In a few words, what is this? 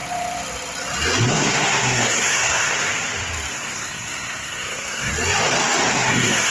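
car engine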